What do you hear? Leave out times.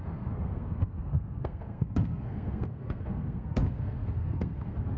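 Fireworks display.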